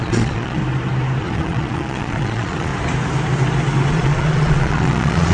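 A steady low hum over a faint even hiss, with two light clicks at the start.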